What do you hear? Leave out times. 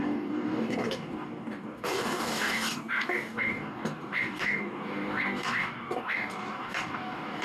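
Kitchen knife cutting a carrot on a plastic cutting board.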